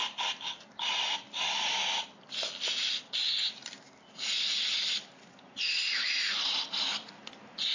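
Aerosol spray-gun cleaner hissing out of its can in a series of short blasts through an extension straw, about eight in all, flushing primer residue out of a stripped-down HVLP spray gun's passages.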